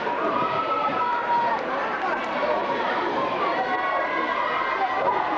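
Wrestling audience in a hall: many voices overlapping, chattering and calling out.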